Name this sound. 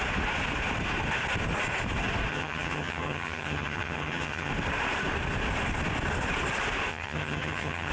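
train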